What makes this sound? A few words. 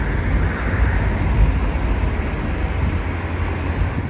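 traffic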